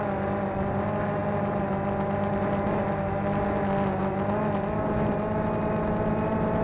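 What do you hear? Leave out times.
Multirotor drone's electric motors and propellers whining steadily in flight, heard up close from a camera mounted on the drone itself, with the pitch wavering slightly as the motors adjust speed.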